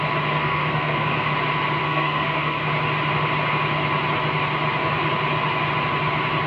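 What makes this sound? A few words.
machinery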